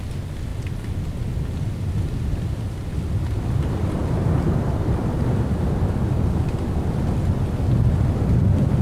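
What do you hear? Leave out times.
Thunderstorm.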